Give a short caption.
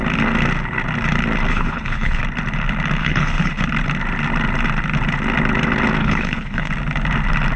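Vintage BMW motorcycle engine running at low road speed, heard close up from on the bike.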